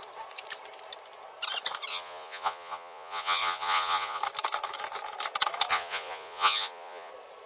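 Small hard plastic cabinet-leg parts clicking and rattling as they are handled and fitted together, in bursts of rapid clicks with short pauses between them.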